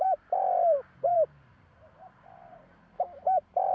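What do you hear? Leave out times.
Spotted dove cooing from its cage, a caged decoy's call.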